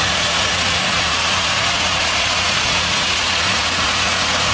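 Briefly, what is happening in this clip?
Pickup truck engine running steadily while a bare steel wheel rim, its tire burned away, grinds against the pavement and throws sparks, a continuous scraping hiss over the engine.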